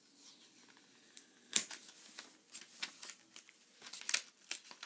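Packaging crinkling and rustling as it is handled during an unboxing, in scattered short crackles that grow busier in the second half.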